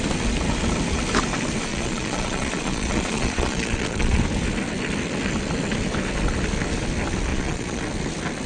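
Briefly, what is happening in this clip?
Mountain bike rolling down a rough gravel and stone track.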